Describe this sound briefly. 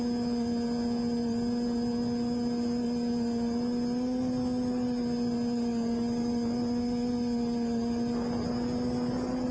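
WiteSpy quadcopter's electric motors and propellers buzzing steadily at one pitch, heard close up through the camera on board.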